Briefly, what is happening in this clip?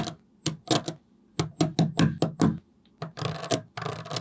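Small magnetic metal balls clicking as they snap onto one another and onto a block, in quick runs of sharp clicks.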